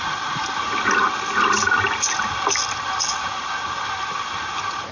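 Water heard through an underwater camera: a steady hiss with a few sharp clicks about two to three seconds in. It cuts off just before the end.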